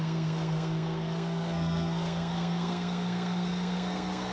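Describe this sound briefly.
Turbocharged diesel engine of a Limited Pro Stock pulling tractor running hard and loud under load.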